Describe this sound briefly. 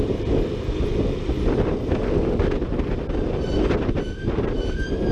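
Wind rushing over the microphone and road noise while riding a Honda ADV 150 scooter.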